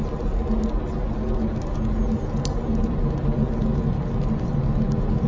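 Dark ambient horror drone: a steady low rumble with a dense hum underneath, and a few faint, scattered ticks.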